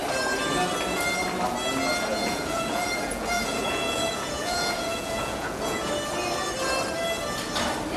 Levent metro station, a week of transit, monday morning
What makes the city the city?
Diversity, yes, but as well, repetition. The same ways everyday, the same metro station, every day, once in the mornings, once in the afternoon. Transit through other peoples lives, a brief piercing through the diversity of faces, forms and sounds, bundled in the very same place. In the end, repetition weighs more than diversity.
Büyükdere Cd, Istanbul Province/Istanbul, Turkey, 27 September 2010, ~10:00